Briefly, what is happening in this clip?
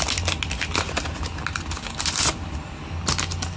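Foil Pokémon Hidden Fates booster pack being torn open and its wrapper crinkled.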